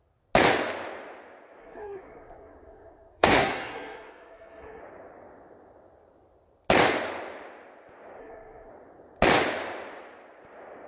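Four shots from a Ruger .357 Magnum revolver, a few seconds apart, each loud crack trailing off in a long echo.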